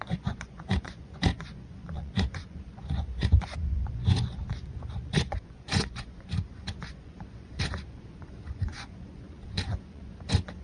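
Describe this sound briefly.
Gel pen writing on lined paper, heard close up.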